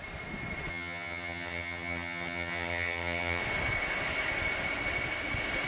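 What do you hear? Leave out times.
Four jet engines of a Boeing 747-400 freighter at take-off power during its take-off roll and climb-out.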